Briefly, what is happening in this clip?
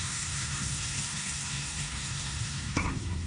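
Chopped tomatoes and onions sizzling in a hot nonstick pot while a wooden spoon stirs them, with small scrapes and taps of the spoon.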